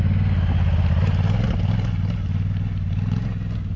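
Honda Africa Twin CRF1100L's parallel-twin engine running steadily as the motorcycle rides along a stony dirt track, easing off slightly near the end.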